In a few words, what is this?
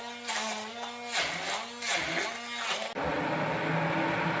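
immersion blender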